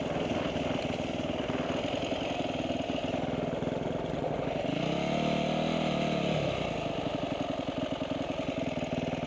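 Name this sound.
motorcycle engine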